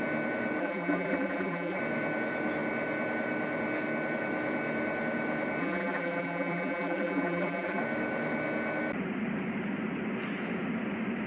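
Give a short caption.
Model coal train running past on the layout: a steady mechanical whirring with several steady whining tones.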